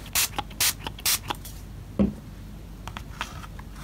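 Three quick spritzes from a pump-spray bottle of Distress Stain ink, about half a second apart, followed by a single soft knock about two seconds in.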